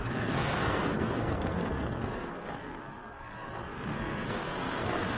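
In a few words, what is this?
wind noise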